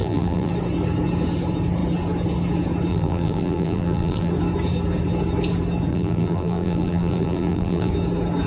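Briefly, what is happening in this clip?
Steady drone of a jet airliner's turbofan engines and airflow heard inside the passenger cabin: a constant low hum with a steady tone over an even rumble, with a few faint ticks here and there.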